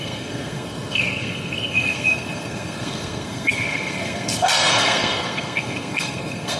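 Short, high, bird-like whistled chirps with small upward pitch flicks, repeating throughout, and one loud sharp crash about two-thirds of the way in that rings on and echoes for about a second.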